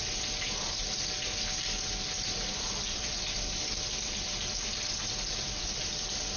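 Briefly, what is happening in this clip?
Onions sizzling in hot oil in a pot, the sizzle easing off slowly. A few sharp clicks of a utensil against the pot come as they are stirred.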